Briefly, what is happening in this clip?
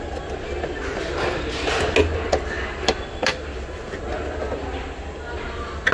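Scattered small clicks and knocks of a screwdriver on a side screw and a plastic LED panel light housing being handled on a wooden tabletop.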